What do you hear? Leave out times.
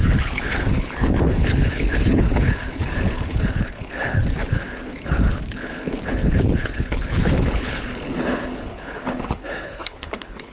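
Marin Mount Vision 8 full-suspension mountain bike rolling fast down a dirt singletrack.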